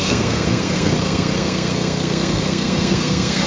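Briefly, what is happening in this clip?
Steady engine drone and road noise of a motor vehicle travelling along a country road.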